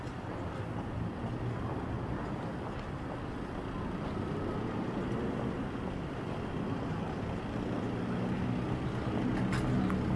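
Steady low rumble of vehicle engines and street noise, growing slowly louder toward the end.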